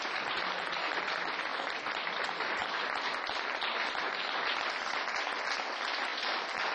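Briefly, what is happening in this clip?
Audience applauding, a dense, steady clapping that keeps up without a break.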